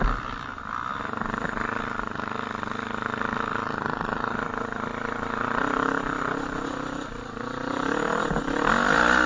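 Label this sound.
ATV engine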